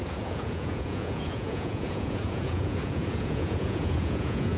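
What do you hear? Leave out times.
Diesel-hauled freight train passing close by.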